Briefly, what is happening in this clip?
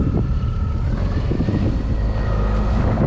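Small fishing boat's engine running steadily under way, with wind buffeting the microphone and waves splashing against the hull.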